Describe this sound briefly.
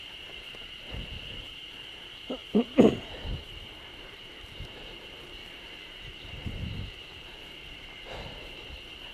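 A steady, high-pitched insect chorus sounds from the roadside forest throughout. Under it a bicycle rolls over a rough, cracked road, with low rumbles and a few sharp knocks and rattles from bumps.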